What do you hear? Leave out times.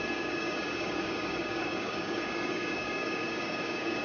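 Kenwood stand mixer's motor running steadily with a constant whine, driving its pasta-cutter attachment as sheets of dough are cut into noodles.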